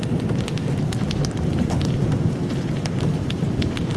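Storm wind rumbling on the microphone, with scattered sharp ticks of raindrops striking close by, several a second at irregular intervals.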